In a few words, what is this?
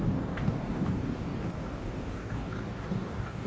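thunderstorm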